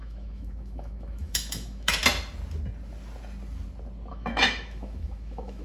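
A few light metal clinks about one and a half seconds in, then a louder ringing clank about three-quarters of the way through as the heavy lid is set onto the enamelled cast-iron Dutch oven.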